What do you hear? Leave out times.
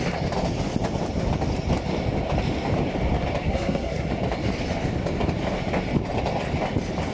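Passenger train running at slow speed, heard from inside the coach: a steady rumble of wheels on rails with irregular clickety-clack over the rail joints.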